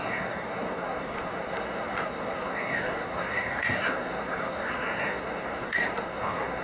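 A lighter clicked near the detector circuit's coil: three sharp single snaps about two seconds apart, the first faint, the next two loud. Faint repeating chirps sound in the background.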